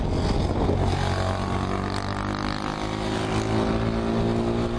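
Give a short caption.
Kart's modified 196cc Honda GX200 single-cylinder four-stroke engine running hard on track, its pitch dipping and climbing through the corners.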